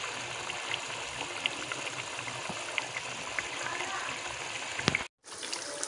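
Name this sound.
frying food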